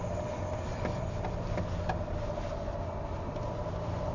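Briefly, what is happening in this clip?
Jeep Renegade Trailhawk's 2.0-litre 170 PS diesel pulling at low speed over a rough dirt track, heard from inside the cabin: a low rumble with a steady drone, and scattered light knocks and rattles from the bumpy ground.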